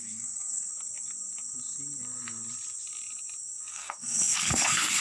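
Insects in the forest making a steady high-pitched drone. About four seconds in, it gets louder, with a few sharp knocks.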